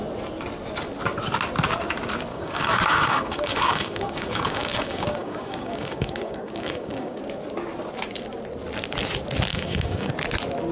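Gloved hands handling paper-wrapped adhesive bandages and their packaging: irregular crinkles and rustles, with a louder burst about three seconds in and more near the end.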